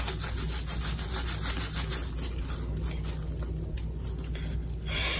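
Wooden craft stick stirring and scraping inside a small plastic cup, mixing pigment powder into pouring medium to disperse it: a faint, fast, continuous rubbing scrape.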